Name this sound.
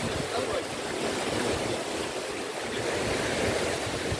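ocean waves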